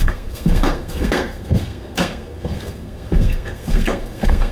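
Scattered soft knocks and rustles of paper sheets being handled, about nine at irregular intervals.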